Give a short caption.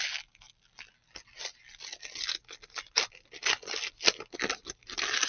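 A trading card box and its packs being torn open by hand: repeated bursts of tearing and crinkling wrapper.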